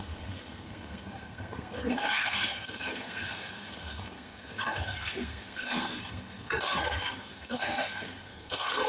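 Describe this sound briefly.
Spatula stirring and scraping chicken pieces through thick curry gravy in a cooking pan.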